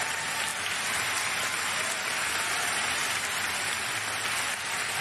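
Theatre audience applauding steadily, a dense, even clapping.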